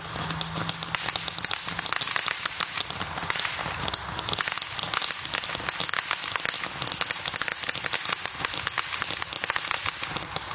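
Ground fountain firework spraying sparks: a continuous hiss full of rapid, dense crackling.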